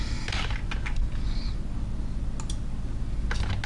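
A few separate clicks from a computer keyboard and mouse, spaced out over a steady low hum.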